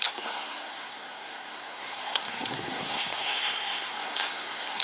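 deps Toddrat bladed surface lure being twitched on the water: a few sharp clacks of its blade knocking against the body, spaced one to two seconds apart, with a short splashy rush in the middle.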